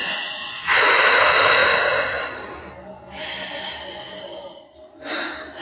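A woman snoring in her sleep: several rasping, open-mouthed breaths with a buzzing rattle, the loudest starting about half a second in.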